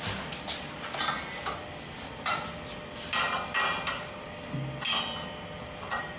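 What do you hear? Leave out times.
Hands handling the gas pipeline hoses and their connectors at the back of a Datex-Ohmeda anaesthetic machine: a series of irregular sharp clicks and knocks, some close together.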